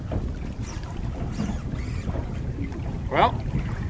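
Wind rumbling on the microphone over choppy water around a small boat, with a man's short rising exclamation about three and a half seconds in.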